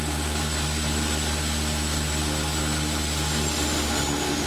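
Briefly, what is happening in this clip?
Cockpit noise of a de Havilland Canada DHC-6 Twin Otter floatplane's twin PT6A turboprops and propellers: a steady drone with a high turbine whine.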